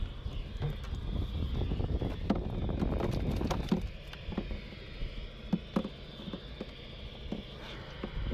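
Wind buffeting the microphone with a heavy low rumble that eases for a few seconds midway. Scattered knocks and clicks come from handling the caught rockfish and tackle at an open plastic cooler.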